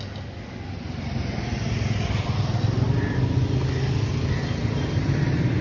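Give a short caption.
A motor vehicle engine running steadily.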